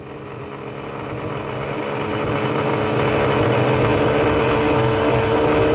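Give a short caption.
Small brushed universal motor spinning a plastic propeller, run up to speed through a triac dimmer-type speed regulator.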